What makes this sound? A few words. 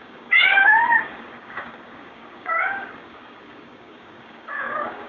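cat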